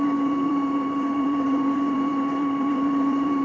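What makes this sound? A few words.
stepper motor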